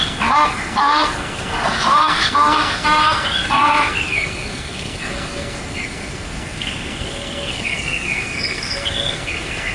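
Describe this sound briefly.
Birds calling.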